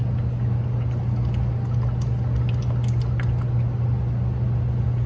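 Motor oil pouring from a plastic quart bottle into a 3D-printed threaded oil-filler funnel, with faint scattered glugs and splashes, over a steady low hum.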